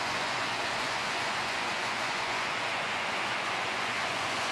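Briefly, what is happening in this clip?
Really heavy rain pelting down on a corrugated metal shelter roof: a loud, steady, even hiss that doesn't let up.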